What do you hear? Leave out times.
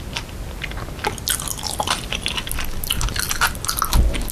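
Close-miked chewing and biting of cheese-sauce-covered fries, a dense run of small clicks from the mouth.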